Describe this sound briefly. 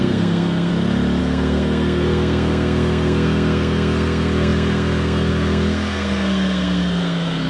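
Firman W2000i inverter generator's single-cylinder four-stroke engine revving up in steps as a 1500 W heater load hits it, holding a steady higher speed without overloading.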